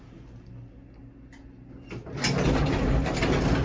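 A traction elevator car stopping at a floor: a low steady hum, a few mechanical clicks, then about two and a half seconds in the car doors slide open with a loud, sustained noise.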